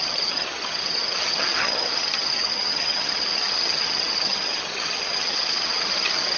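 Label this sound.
insect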